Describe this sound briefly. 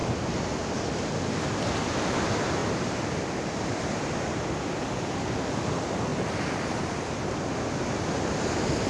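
Ocean surf breaking and washing up a sandy beach.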